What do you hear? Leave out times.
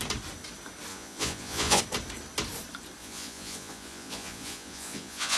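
A cat climbing and hanging on sheer fabric curtains by its claws: scattered soft knocks and rustling of the curtain and its fittings.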